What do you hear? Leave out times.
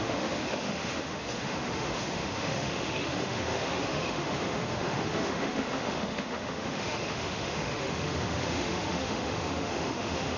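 Freight train of autorack cars passing close by at speed: a steady rumble of steel wheels on rail, with occasional clacks over rail joints and a faint high wheel squeal.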